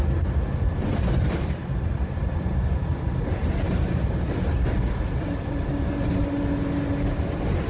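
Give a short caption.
Inside an Optare Versa single-deck bus on the move: a steady rumble of engine and road noise.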